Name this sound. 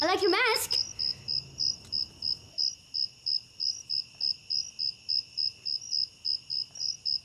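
cricket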